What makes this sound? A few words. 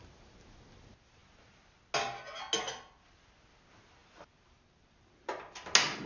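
gas stove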